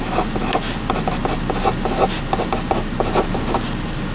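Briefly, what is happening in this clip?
A pen writing numbers on paper: a string of short, scratchy strokes with small taps as each figure is drawn.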